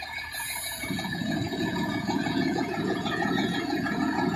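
Fire engine idling steadily, a low rumble that picks up again about a second in.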